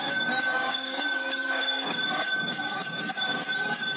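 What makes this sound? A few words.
bell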